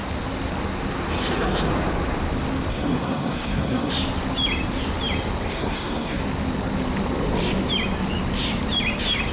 土角厝水上餐廳, 埔里鎮桃米里 - Bird and Stream
Bird and Stream, Bird calls, Dogs barking
Zoom H2n MS+XY
Puli Township, 水上巷, 12 June 2015, 05:58